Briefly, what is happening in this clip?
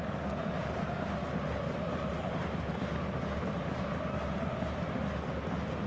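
Football stadium crowd noise: a steady din of many voices, with faint wavering tones of fans chanting together.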